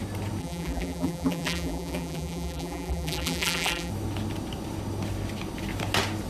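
Cotton swab dabbing acrylic paint onto paper: a few light taps and clicks, a short cluster of them about halfway through, over a low steady hum.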